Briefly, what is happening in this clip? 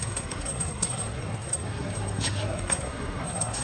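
Light metallic jingling and ticking over a steady low rumble from the surroundings.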